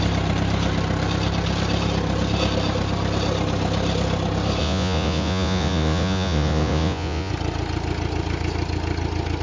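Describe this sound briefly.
Farm tractor engine running steadily under load while pulling a box blade.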